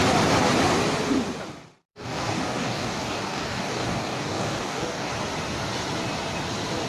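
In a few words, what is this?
waterfall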